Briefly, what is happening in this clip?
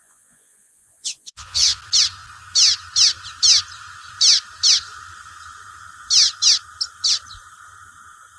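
Common waxbill (bico-de-lacre) singing.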